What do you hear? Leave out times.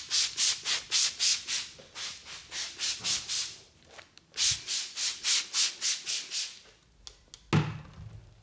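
Hands scrubbing rapidly through hair over the scalp in a head massage.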